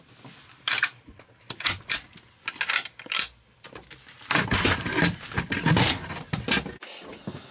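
Metal slide bolts on a wooden engine-room panel clicked open, then the panel lifted out and handled with knocks, clattering and scraping, loudest about four and a half to six and a half seconds in, with a few more sharp knocks near the end.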